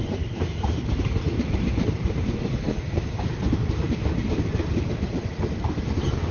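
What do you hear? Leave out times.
Thai railway passenger coaches rolling past close by: a steady, loud rumble of steel wheels on rail, with occasional clicks as the wheels pass over rail joints.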